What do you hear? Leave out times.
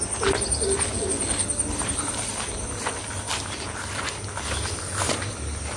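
Footsteps on grass and dirt, walking at an even pace.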